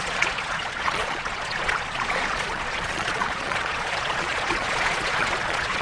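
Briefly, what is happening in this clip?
Anchor gear on a Hunter 41 sailboat being worked.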